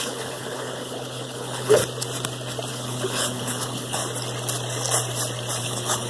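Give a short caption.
Footsteps rustling through dry leaf litter over a steady low hum and the wash of a creek.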